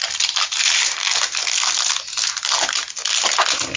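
Foil wrapper of a Pokémon trading card booster pack crinkling as it is torn open by hand, a dense run of small crackles.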